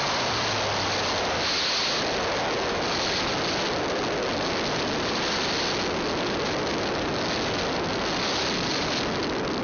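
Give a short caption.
Onboard sound of a 40-size radio-control model airplane's engine running at high revs, a steady high whine over heavy wind rush on the microphone, distorted by its loudness.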